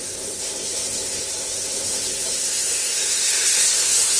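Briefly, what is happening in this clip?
Water running from a tap into a sink.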